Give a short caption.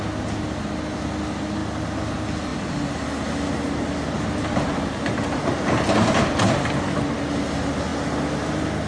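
Komatsu PC340 long-reach hydraulic excavator's diesel engine running steadily as it works the boom, with a steady hum whose pitch shifts slightly a few times.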